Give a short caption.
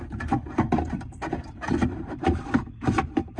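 Plastic cup holder being worked into the centre console of a Land Rover Discovery 2 and its handle turned.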